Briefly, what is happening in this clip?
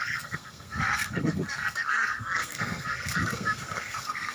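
A flock of domestic ducks quacking continuously in a dense, overlapping chatter while they crowd round their feed.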